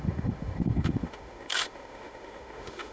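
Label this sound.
camera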